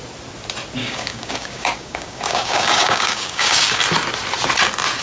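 Protective cover sheet being peeled back from the sticky surface of a diamond painting canvas: a few light ticks at first, then crinkling and rustling from about two seconds in.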